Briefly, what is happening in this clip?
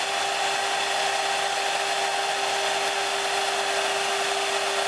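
Five-axis CNC router's high-speed spindle running steadily while a thin engraving bit mills a water-cooled stone block: a steady whine over an even hiss.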